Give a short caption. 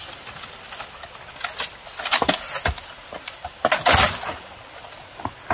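Scattered light taps and knocks at an irregular pace, over a faint steady high-pitched insect buzz.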